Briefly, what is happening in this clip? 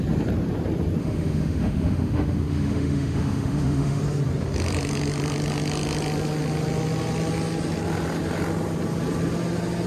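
Motorcycle engines of a riding pack cruising at highway speed: a steady engine drone whose pitch drifts slowly up and down.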